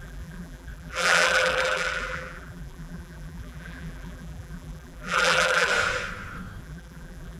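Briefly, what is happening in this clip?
A woman breathing out hard during an abdominal exercise.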